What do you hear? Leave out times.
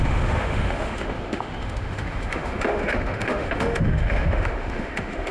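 Wind buffeting the microphone of an action camera on a moving electric mountain bike on a dirt trail, with clicks and rattles from the bike over rough ground.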